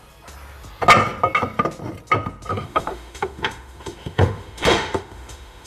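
Irregular metal clanks and knocks as a subframe brace is handled and pushed into place under a Porsche 911. A loud clank about a second in leaves a ringing note for about two seconds, and another sharp knock comes near five seconds.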